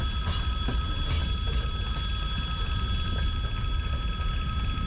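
Freight train of open-top gondola wagons rolling steadily past close by: a heavy, continuous rumble of wheels on rail with steady high-pitched tones held over it and a few faint clicks early in the pass.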